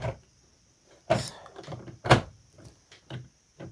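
Irregular plastic clicks and clacks from the LEGO Haunted House's drop-tower ride mechanism, its chain and gears, as the car climbs the tower. There are two louder knocks about a second apart in the middle and a few lighter ticks toward the end.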